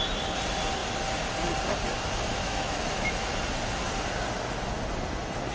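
Steady airport ambience: a continuous low rumble and hiss with distant voices and a faint steady hum.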